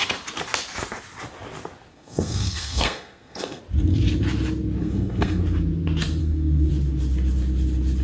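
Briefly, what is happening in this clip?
Paper note cards being handled and flipped.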